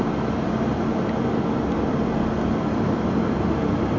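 Steady low rumble of urban background noise with a faint constant drone underneath and no siren.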